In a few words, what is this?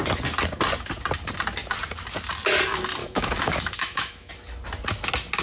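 camera handling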